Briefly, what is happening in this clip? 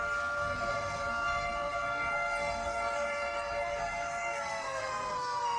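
Outdoor tornado warning siren sounding during a tornado warning.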